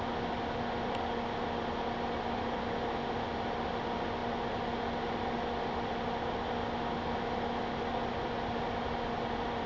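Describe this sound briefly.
Steady mechanical hum: a constant droning tone with a few higher overtones over an even, fan-like rushing noise, unchanging throughout.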